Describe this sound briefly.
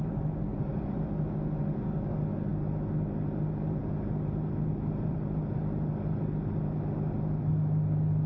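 Fiat 126p's rear-mounted air-cooled two-cylinder engine droning steadily at cruising speed, heard from inside the small car's cabin with road and tyre noise.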